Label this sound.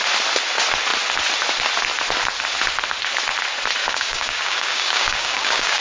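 fire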